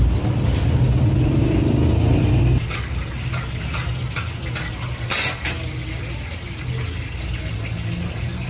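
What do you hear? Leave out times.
Steady low rumble of road traffic with a few sharp knocks of a metal pot.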